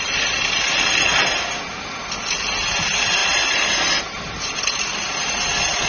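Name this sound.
woodworking tool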